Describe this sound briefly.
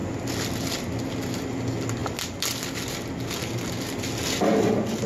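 Plastic zip-top bag crinkling and rustling as breaded chicken pieces are tipped out of it into a deep-fryer's wire basket, with a few sharp clicks as pieces land.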